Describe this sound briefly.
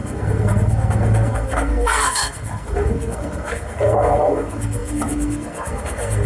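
Pencil scratching on paper as it shades in a drawing, faint.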